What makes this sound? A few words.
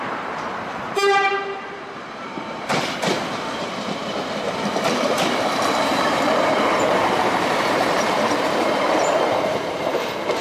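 diesel railcar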